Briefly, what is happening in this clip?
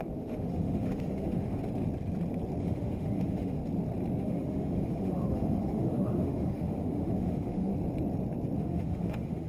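Mountain bike rolling fast down a dirt forest trail: low rumble of tyres and wind buffeting the handlebar camera's microphone.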